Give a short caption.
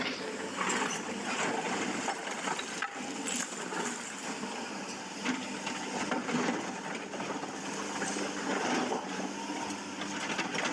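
SANY SY225C excavator's diesel engine running steadily while its bucket digs and scrapes through broken quarry rock, with repeated rock clatter, knocks and crunches.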